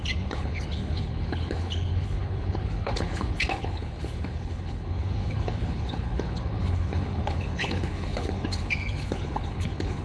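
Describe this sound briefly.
Tennis balls being struck and bouncing on a hard court: short sharp pops at irregular intervals.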